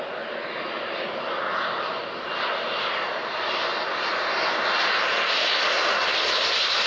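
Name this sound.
jet engine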